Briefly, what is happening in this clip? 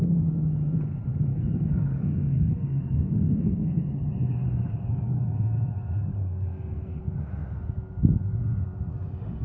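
Electric motor and propeller of a Dynam Albatros radio-controlled biplane in flight: a faint whine that rises and falls in pitch with the throttle, under a louder low rumble.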